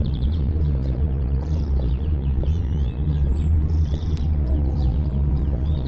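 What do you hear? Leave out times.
Small birds chirping and whistling in quick, varied calls over a steady low background rumble.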